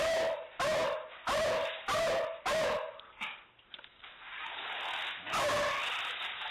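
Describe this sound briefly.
Beagles play-barking, very loud and repeated, in long runs of quick barks broken by a few short lulls.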